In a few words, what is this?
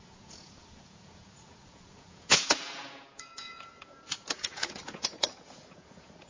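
air rifle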